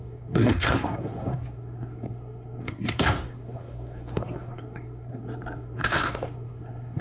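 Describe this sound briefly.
Die-cast toy cars dropped one after another into a tub of water, each landing with a short splash.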